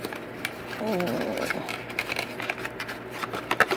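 Small paperboard carton being opened by hand: scattered light clicks and rustles as the flaps are worked open, with a quick run of sharper clicks near the end.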